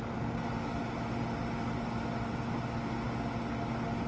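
A fan's steady hum with a low droning tone, unchanging throughout.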